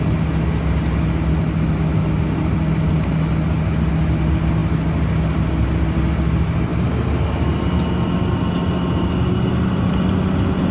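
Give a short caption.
Tour bus heard from inside the cabin while descending a mountain road.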